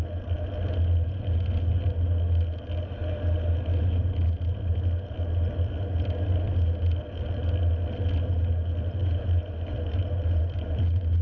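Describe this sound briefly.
Steady, loud wind noise on a handlebar-mounted camera's microphone, mostly low, mixed with the tyre noise of a mountain bike rolling along asphalt.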